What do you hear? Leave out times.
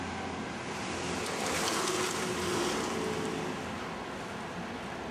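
City street traffic noise.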